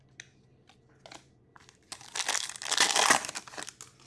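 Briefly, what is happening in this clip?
Foil wrapper of a hockey card pack being torn open and crinkled by hand: a few light rustles.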